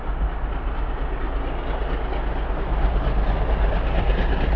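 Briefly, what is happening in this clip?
LNER A3 Pacific 60103 Flying Scotsman approaching at about 60 mph under steam.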